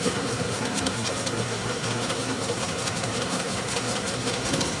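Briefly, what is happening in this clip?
Light, quick metallic clicks and scrapes of hand tools being worked at a motorcycle's crash bar mounts, over a steady low hum.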